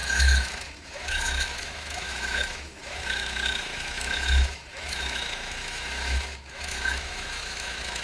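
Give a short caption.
Longarm quilting machine stitching through a quilt.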